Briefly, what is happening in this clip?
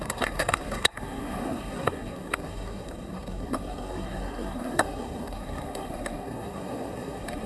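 Bicycle riding over pavement and sidewalk: a steady rumble of tyres and wind on the microphone, with scattered clicks and rattles as the bike jolts over bumps; cars pass on the road alongside.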